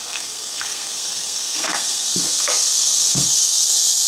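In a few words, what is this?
hiss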